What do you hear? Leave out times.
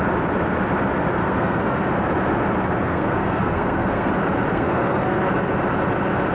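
A train running steadily along a single-track line: a continuous engine drone and running noise with a few steady tones held throughout.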